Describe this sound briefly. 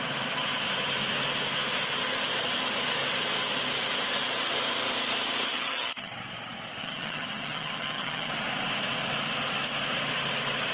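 Small engine of a walk-behind rice reaper running steadily under load while its cutter bar mows standing rice.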